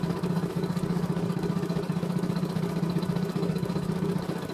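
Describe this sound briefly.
CNY E900 computerized embroidery machine stitching: a steady, fast needle chatter over the hum of its motor, briefly dropping a few times.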